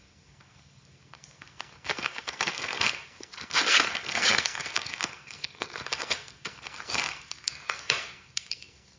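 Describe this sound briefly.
Hands working slime and small plastic containers, heard as bursts of crinkling and crackling with scattered clicks.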